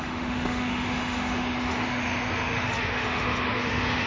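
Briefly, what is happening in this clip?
An engine running steadily at a distance.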